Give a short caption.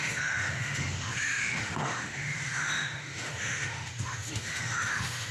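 Crows cawing repeatedly, with a few sharp knocks.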